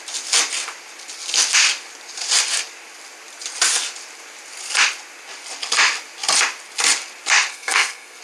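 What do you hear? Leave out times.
Kitchen knife chopping an onion on a cutting board.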